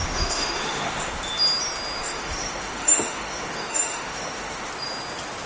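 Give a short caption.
Light, high chiming notes ringing here and there, each short and steady in pitch.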